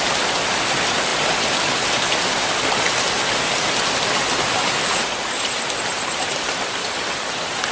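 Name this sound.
hiss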